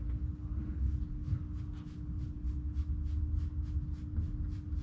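Outdoor ambience: a low, uneven rumble with a steady low hum under it, and from about a second in a faint, fast, even ticking, about four ticks a second.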